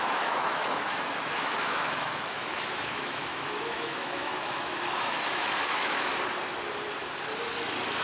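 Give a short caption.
Street traffic heard from the roadside: motor scooters and cars passing close by one after another, each swelling and fading over a steady traffic hum.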